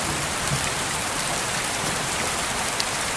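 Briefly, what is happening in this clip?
Steady rain hiss with scattered faint drop ticks, and a few soft low rumbles at intervals.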